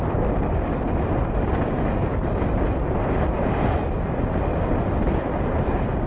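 Loud, steady wind buffeting the microphone, a dense rumbling rush without let-up.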